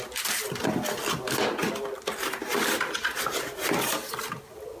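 Crumpled brown kraft packing paper rustling and crinkling as it is pulled out of a cardboard shipping box, with a few sharper crackles; it dies down near the end.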